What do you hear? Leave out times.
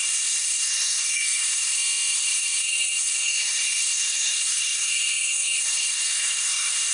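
A few scattered clicks and knocks.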